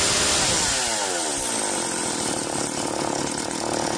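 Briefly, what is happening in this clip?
Husqvarna 340e two-stroke chainsaw engine running at idle.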